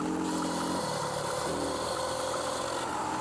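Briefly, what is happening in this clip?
Dirt bike riding along a sandy trail: engine running.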